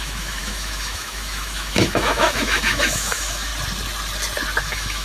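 Kitchen knife slicing through a maitake mushroom on a cutting board: a sharp tap of the blade on the board about two seconds in, then a short run of small crisp ticks as the blade cuts through the mushroom.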